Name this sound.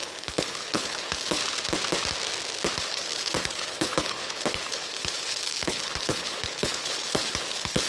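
firework cake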